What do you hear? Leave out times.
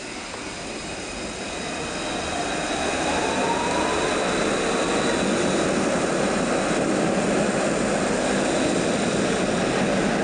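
Alstom Citadis 302 low-floor tram pulling away from the platform. Its electric traction motors give a whine that rises in pitch as it accelerates, and the sound grows to a loud, steady rumble of steel wheels on rail as the cars pass close by.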